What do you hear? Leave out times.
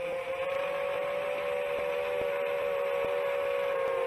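Chimera 7 long-range FPV quadcopter's brushless motors and 7-inch propellers whirring steadily in flight, several whining tones at once.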